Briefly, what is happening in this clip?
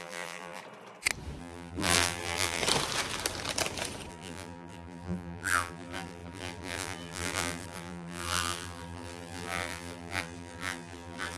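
Close-up crunching and chewing of tanghulu, the hard sugar shell on glazed fruit cracking between the teeth in sharp scattered crunches.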